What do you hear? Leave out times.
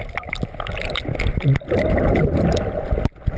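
Muffled, irregular water gurgling and sloshing against a GoPro's waterproof housing as a swimmer carries it through the water toward the surface.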